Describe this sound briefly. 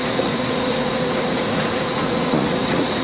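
Fruit sorting machine running: a steady mechanical rattle with a hum and a high whine, and a few clicks.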